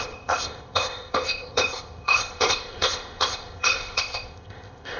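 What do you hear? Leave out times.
A metal spoon knocking and scraping against a stainless steel colander, dislodging cooked, drained rice.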